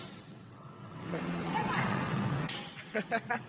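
One sharp hand-on-hand slap of a high five about a third of half a second in, followed near the end by a person laughing in short bursts.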